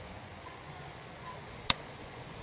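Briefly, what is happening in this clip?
Sierra Victorian Copy 52-inch ceiling fan running with a steady low hum. Sharp irregular clicks are scattered through it: a few early on.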